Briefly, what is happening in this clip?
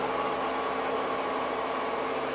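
Diesel engine of a 75 hp Kubota tractor running steadily at a constant speed, heard from inside the cab.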